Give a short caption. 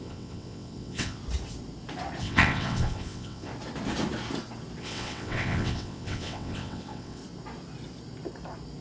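Scattered knocks, clicks and rustles of food containers being handled on a table and a person shifting in a chair.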